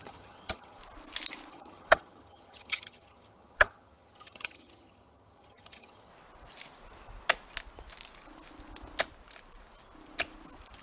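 Hatchet chopping a chaga conk off a birch trunk: about a dozen sharp chops at uneven intervals, with a pause of a couple of seconds midway.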